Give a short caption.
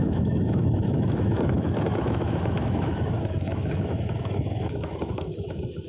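Vehicle riding slowly down a steep hill road, with brakes held against the slope.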